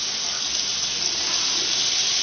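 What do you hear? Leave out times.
Gram-flour batter dropping through a perforated ladle into hot oil to fry boondi.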